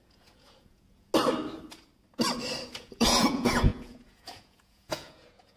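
A person coughing several times in a row, harsh sudden coughs spread over a few seconds, with a quiet moment before the first.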